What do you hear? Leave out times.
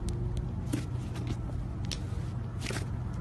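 Hands squeezing a pale green slime, with sharp pops and clicks over a steady low rumble.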